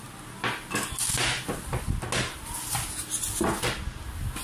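Speaker packaging being handled: a plastic bag rustling and a styrofoam packing insert rubbing and knocking, in a run of irregular rustles and clatters starting about half a second in.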